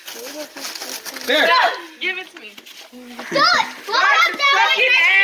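Excited children's voices calling and shouting: a short loud call about one and a half seconds in, then a longer stretch of high-pitched shouting in the last two seconds.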